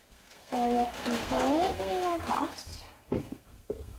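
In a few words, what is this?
child voice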